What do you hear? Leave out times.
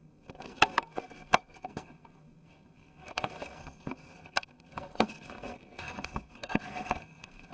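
Handling noise from a homemade BB gun worked right by the microphone: irregular clicks, knocks and short scrapes.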